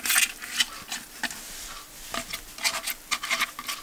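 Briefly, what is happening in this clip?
Hand pressing whole cabbage leaves down onto tamped shredded cabbage in a stoneware fermentation crock: faint, irregular rustles and crackles of the wet leaves.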